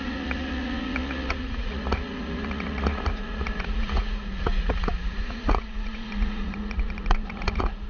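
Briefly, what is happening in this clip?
Engine of a stripped-out track car heard from inside the cabin, running hard under load.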